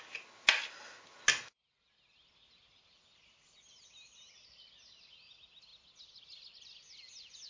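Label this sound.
spoon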